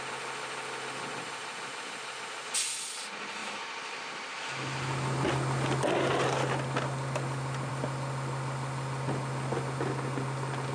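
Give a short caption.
CCC integrated rear loader garbage truck running, with a steady low engine hum.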